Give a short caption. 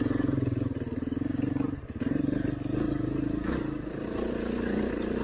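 Trail motorcycle engine running under load on a rough, rocky track, the engine note rising and falling as the throttle is opened and closed.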